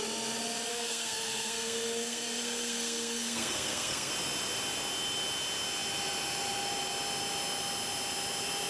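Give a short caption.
Cordless drill spinning an internal pipe cutter inside an ABS drain pipe, cutting the pipe down flush from the inside.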